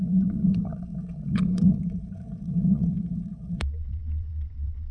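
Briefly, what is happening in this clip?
Muffled underwater sound heard through a diver's camera.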